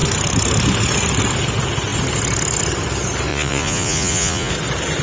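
Diesel engine of a John Deere combine harvester running steadily as the machine drives slowly along.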